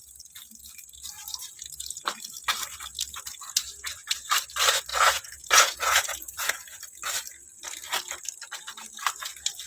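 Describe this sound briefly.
Wet aren palm fibre (ijuk) being pressed and packed by hand into a plastic bucket as a filter layer, giving irregular crackles and drips while a thin stream of water runs onto it.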